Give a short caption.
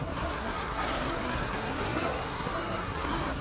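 Gale-force wind, about 35 knots, buffeting the microphone over the rush of breaking waves and spray along a sailboat's hull.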